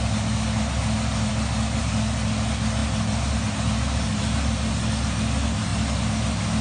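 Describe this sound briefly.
Heavy engine idling steadily: a constant low rumble with no revving.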